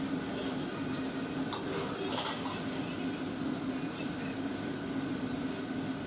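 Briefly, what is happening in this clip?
Steady roar of a commercial wok range and its exhaust hood, with a constant hum underneath, and a metal utensil clanking against the wok now and then.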